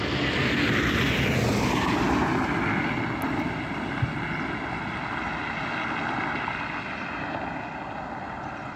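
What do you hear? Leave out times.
Vehicles passing at speed on a highway.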